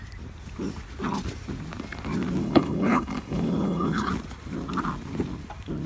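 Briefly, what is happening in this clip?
Hungarian Vizsla puppy growling in play, with scuffling as it moves through a fabric play tunnel. A few short, sharp sounds stand out.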